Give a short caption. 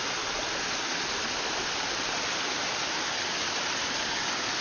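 Small mountain waterfall cascading over rocks: a steady, even rush of falling water.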